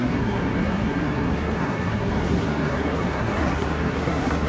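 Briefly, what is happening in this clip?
Steady low rumble of engine traffic with a faint hum, and faint crunching footsteps on pebbles and brick rubble coming and going over it.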